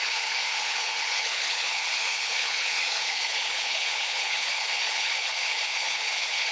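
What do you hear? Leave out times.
Steady, unbroken whir of a fan moving air, a loud even rushing noise with faint steady tones in it that does not change.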